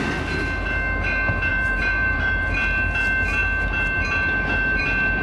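Railroad grade-crossing bell ringing, a steady run of strokes a few times a second with a lingering high ring, over the low rumble of an approaching GEXR diesel locomotive.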